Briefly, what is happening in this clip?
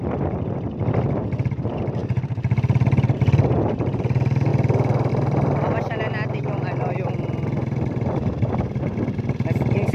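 Small motorcycle engine running steadily while riding, its low hum swelling and easing slightly with the throttle.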